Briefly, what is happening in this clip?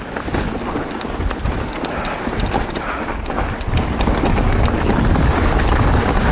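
Wind buffeting the microphone as a mountain bike rolls down a rocky dirt trail, with tyres crunching over gravel and small knocks and rattles from the bike.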